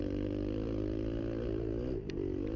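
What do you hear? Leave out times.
A small off-road vehicle engine runs steadily under way, its pitch rising and falling slightly.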